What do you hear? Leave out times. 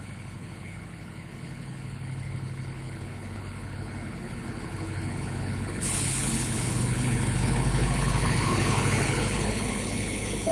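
Diesel railcar passing at close range: its engine drone and wheel noise build as it comes by.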